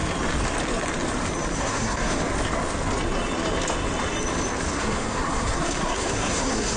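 Steady outdoor background noise with birds calling: a few short, high chirps stand out now and then.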